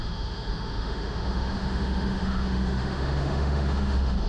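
Car engine idling with the air-conditioning fan blowing, heard inside the cabin: a steady low hum under an even hiss.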